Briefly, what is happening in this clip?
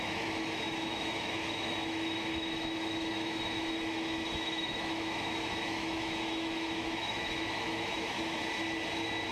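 Airbus A330 jet engines running at idle close by, mixed with the pushback tug's engine: a loud, steady whine with several unchanging high tones over a rumble.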